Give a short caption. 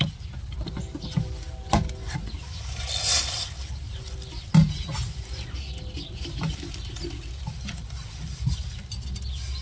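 Handling noises: scattered knocks and clicks of hard plastic parts and the soft rub of a microfiber cloth as a portable water-bottle pump and its plastic tube are wiped and set down on a plastic tub lid.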